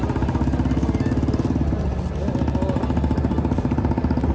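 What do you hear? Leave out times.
TVS Ntorq 125 scooter's single-cylinder engine running as the scooter rides along at low speed, with a fast, rough pulsing.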